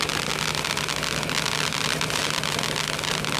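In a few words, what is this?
firework fountain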